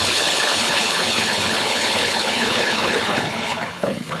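Power ice auger drilling into lake ice: a steady motor whir with the grinding hiss of the blades cutting ice, dipping briefly about four seconds in.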